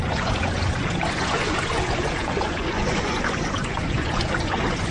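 Small waves lapping and splashing against a kayak hull on choppy water, with a steady low rumble of wind on the microphone.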